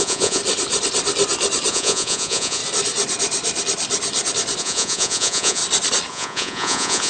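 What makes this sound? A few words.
pencil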